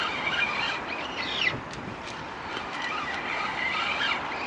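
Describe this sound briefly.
Two taut fishing lines, one of them braid, crossed and rubbing against each other under strain from the bent rods, giving short wavering squeaks over a steady rushing noise. It is the sign that his line has crossed another angler's line.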